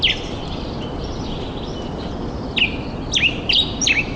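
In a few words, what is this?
bird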